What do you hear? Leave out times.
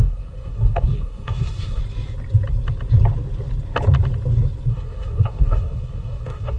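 Wind rumbling on the microphone and water slapping against the hull of a small open boat at sea, with frequent short knocks and splashes throughout.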